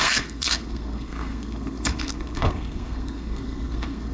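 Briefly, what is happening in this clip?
Aluminium foil lining a metal sheet pan crinkling, with scattered short clicks and scrapes as the pan of chicken drumsticks is handled.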